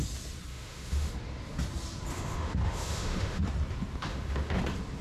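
Footsteps on an RV's floor: a few separate thumps over a low, steady rumble.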